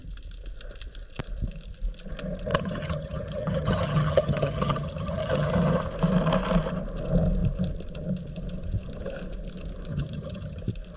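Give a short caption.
Muffled underwater water noise picked up through a camera housing as a spearfisher swims over seagrass.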